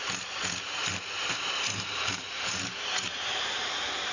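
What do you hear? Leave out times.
Vacuum cleaner running steadily, its hose nozzle held against a cat's fur.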